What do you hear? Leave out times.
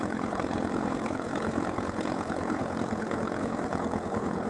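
ATV engine idling steadily at close range, its pitch wavering slightly now and then.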